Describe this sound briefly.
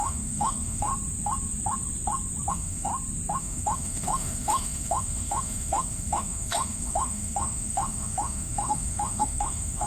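White-breasted waterhen (ruak-ruak) calling.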